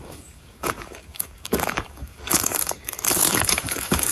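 Dry leaves, twigs and wood debris crunching and crackling as someone moves over the brushy ground, irregular and getting busier and louder in the second half.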